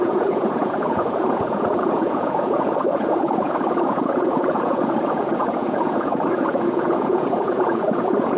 Soundscapes > Nature
Underground water Jiptik
16/08/25 - Alay Mountains, Kyrgyzstan Recording of a stream flowing under the rocks. Sadly a lot of self-noise from microphone Zoom H2N
mountains, river, stream, water